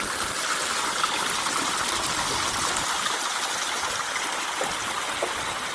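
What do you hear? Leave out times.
Water running steadily through a channel of an aquatic-plant purification bed, with light trickling and gurgling.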